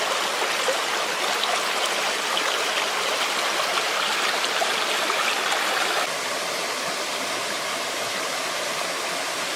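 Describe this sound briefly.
A rocky stream flowing and splashing over stones in a steady wash of water.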